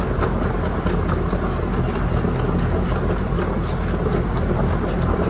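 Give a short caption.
Two rabbits munching green vegetable stalks and hay close to the microphone: fast, continuous crunching and chewing.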